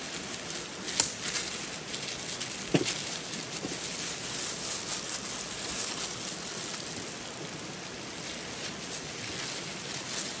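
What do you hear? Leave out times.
Steady rushing of a river, with plastic sheeting crinkling and rustling as a minced-chicken log is rolled up in it.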